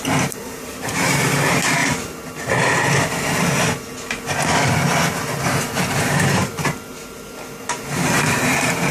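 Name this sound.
toy motor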